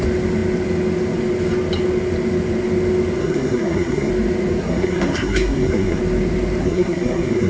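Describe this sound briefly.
A steady mechanical hum with one constant mid tone, over lumpia shanghai (spring rolls) deep-frying in a pan of oil, with scattered light crackles and clicks.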